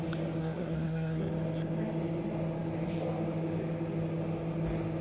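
Steady low hum of room tone, with a fainter higher tone above it and a few faint ticks.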